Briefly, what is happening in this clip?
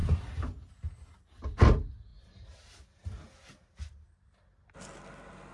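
A wooden lid covered in coir matting is set down and settled onto a box, giving a series of knocks and thuds.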